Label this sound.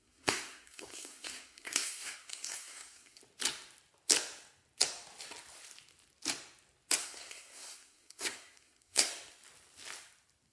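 slime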